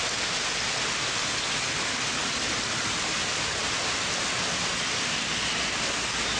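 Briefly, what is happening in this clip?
Steady rain falling on pine trees, an even hiss.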